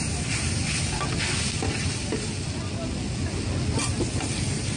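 Food sizzling in hot oil as it is stir-fried, with scattered sharp clicks and scrapes of a metal utensil against the pan. A steady low rumble runs underneath.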